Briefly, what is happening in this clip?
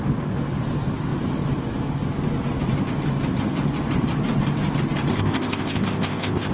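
Diesel engine of a Hitachi amphibious excavator running steadily as the machine moves on its pontoon tracks through water.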